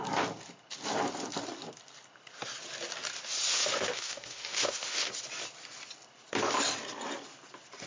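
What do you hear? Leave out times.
Packaging being handled: plastic wrapping crinkling and cardboard and foam rustling, with irregular knocks and clinks as items are lifted out of the box and set down.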